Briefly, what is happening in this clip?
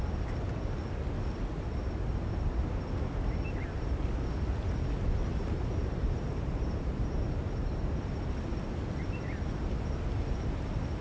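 Steady open-air valley ambience: a constant high-pitched insect trill, a few short scattered bird chirps, and a steady low rumbling noise underneath.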